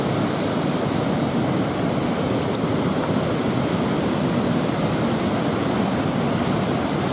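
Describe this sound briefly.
Steady rush of a mountain waterfall, white water cascading over rock ledges close by.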